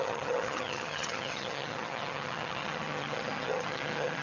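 Steady rush of flowing creek water, with a few light knocks and several short faint chirps over it.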